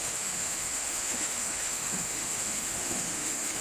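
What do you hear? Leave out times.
Rows of fountain jets spraying and splashing back into a long pool: a steady hiss and patter of falling water.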